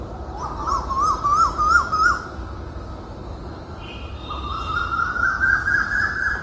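Birds calling: one bird repeats a short rising call note in two runs, the second run climbing steadily in pitch, while smaller birds chirp faintly higher up.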